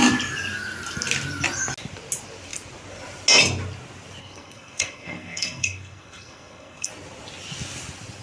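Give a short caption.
Steel ladle clinking against steel cookware as rajma curry is served.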